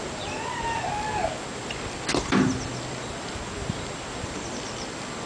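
A faint drawn-out call, rising then falling in pitch, near the start. Then two sharp clicks about a fifth of a second apart, about two and a half seconds in; these are the loudest sounds.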